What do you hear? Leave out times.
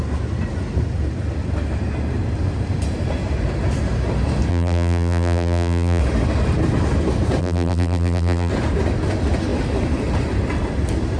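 A Norfolk Southern freight locomotive's air horn sounds a chord of several tones.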